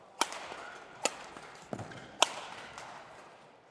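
Badminton rackets striking the shuttlecock in a fast doubles rally: three sharp hits about a second apart, the last and loudest about two and a half seconds in, each echoing briefly in the sports hall. A dull thud, a player's footstep on the court, falls between the last two hits.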